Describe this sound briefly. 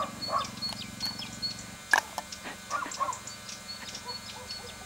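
Outdoor birdsong: many short chirps and calls.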